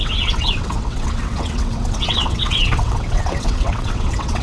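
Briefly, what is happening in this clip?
Bulbuls calling with short, high chirps, scattered and coming in little clusters, over light dripping and splashing of water at a shallow pond where the birds drink and bathe.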